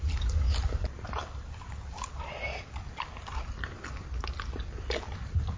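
A dog chewing and crunching a treat: faint, irregular sharp crunches.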